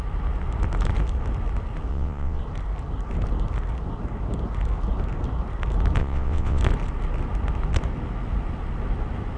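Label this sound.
wind noise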